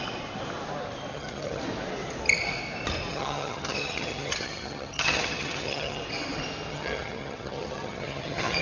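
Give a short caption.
Badminton play in a large echoing sports hall: rackets striking the shuttlecock in sharp irregular cracks, and sneakers squeaking on the wooden court many times, over a steady background of many voices.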